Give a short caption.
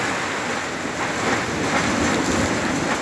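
Heavy thunderstorm rain pouring steadily, with thunder rumbling in the low end that swells and eases.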